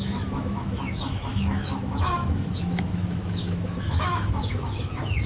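Chickens clucking and chirping: many short, high calls, each falling in pitch, two or three a second, over a low steady hum.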